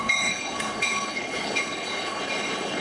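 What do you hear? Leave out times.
MBTA commuter train led by an F40PH diesel locomotive, sounding its multi-note air horn: one long blast.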